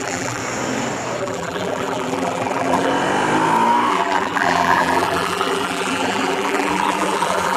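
A car driving past close by: its engine grows louder to a peak about three and a half seconds in, and its pitch drops as it goes by.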